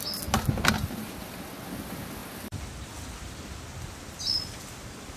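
A few sharp knocks about half a second to half a second in, then a steady hiss with two short, high bird chirps, one early and one near the end.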